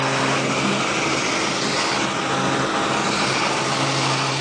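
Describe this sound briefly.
CNC router running a straight-edge profile cut through a wooden sheet: a steady motor hum with the hiss of the bit cutting, the hiss swelling at times.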